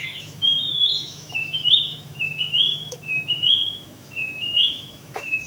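A bird singing faintly, repeating a short phrase of a lower note stepping up to a higher one about six times, roughly once a second, over a low steady hum.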